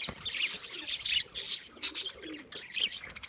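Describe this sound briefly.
A flock of budgerigars chattering: many overlapping quick chirps and warbles.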